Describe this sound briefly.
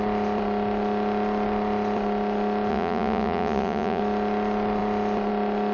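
Outboard motor of a small aluminium fishing boat running flat out at a steady speed, one loud, unchanging engine note.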